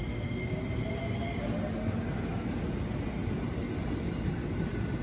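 Ex-JR 205 series electric commuter train rolling past the platform as it pulls out: a steady rumble of wheels on the rails, with a faint whine that rises in pitch a second or two in.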